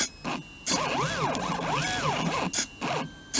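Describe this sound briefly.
NEMA-17 stepper motors of a 3D-printed Arduino pen plotter driving the belt-drawn pen carriage while it draws, a buzzing whine whose pitch rises and falls as the motors speed up and slow down on each stroke. Short pauses and sharp clicks fall between the moves.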